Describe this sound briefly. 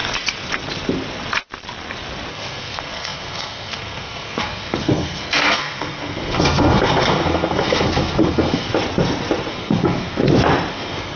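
Hand tubing cutter being turned around copper tubing, with scraping stretches as it cuts, and clicks and knocks of the tool, copper pipe and copper elbow fittings being handled on a wooden board.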